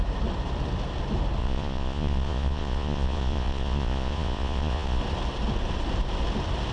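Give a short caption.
Heavy rain falling on a car's windscreen and roof, heard from inside the cabin, over a steady low rumble of the car driving on a wet road.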